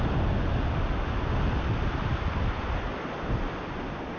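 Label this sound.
wind and surf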